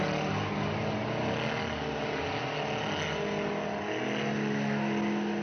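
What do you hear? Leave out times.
Several banger racing car engines running and revving as the cars drive round the track, their engine notes overlapping and rising and falling.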